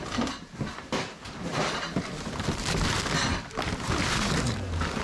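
Close handling noise: irregular knocks, bumps and rustles as boxed items are picked up and moved about.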